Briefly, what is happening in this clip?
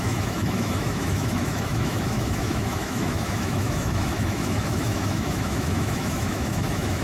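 Small waterfall pouring in many streams over a low stone ledge into a foaming pool.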